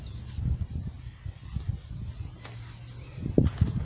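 Low rumbling knocks from a handheld camera being moved, loudest just before the end, with a few short, high bird chirps in the background within the first second.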